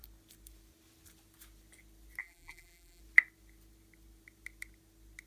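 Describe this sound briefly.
Glossy slime being stretched and squished by hand.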